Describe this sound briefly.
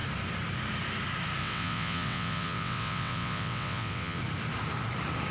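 Street traffic running steadily, motorcycles and cars in the same lanes, heard from a moving bicycle.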